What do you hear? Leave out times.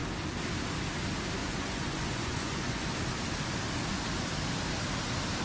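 Water pouring over a low concrete weir and churning down into a rocky stream: a loud, steady rush.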